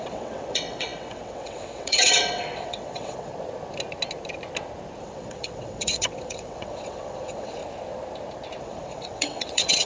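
Metal clinking of a tower climber's hooks and hardware against a steel lattice tower as he climbs, with one loud ringing clank about two seconds in and scattered lighter clicks after it.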